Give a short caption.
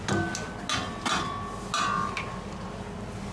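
Metal kitchen tongs clinking against a stainless-steel mixing bowl while an egg-soaked slice of toast is turned and lifted out.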